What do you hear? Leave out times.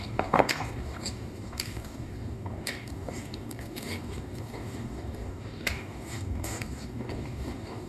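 A person eating sauced fried chicken wingettes close to the microphone: biting and chewing, with a steady, irregular run of short wet mouth smacks and clicks as the meat is pulled off the bones.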